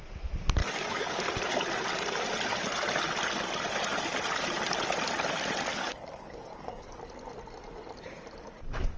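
Water running steadily as a supply of drinking water is drawn into a container, cutting off abruptly about six seconds in.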